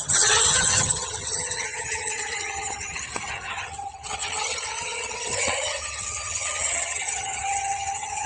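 Electric whine of a Losi DBXL 1/5-scale buggy's 8S brushless motor and drivetrain as it tows a loaded cart over asphalt. The pitch dips and rises with the throttle, the sound is loudest about half a second in, and the whine climbs steadily through the second half.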